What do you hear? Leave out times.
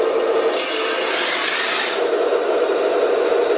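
Radio-controlled model tanks with full-metal tracks and gearboxes driving on a wooden floor: a steady whine of the drive motors and gears with the rasping scrape of the metal tracks on the wood, which eases off briefly several times as the tank stops and turns.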